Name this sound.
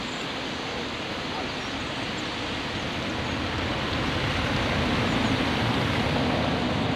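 ambient noise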